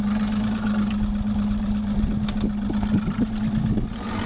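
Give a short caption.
Boat engine idling with a steady drone that holds one even pitch.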